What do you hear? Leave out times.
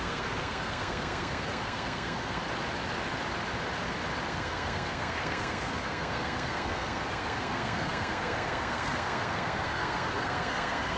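Steady rumble of road traffic and an approaching electric train at a closed level crossing.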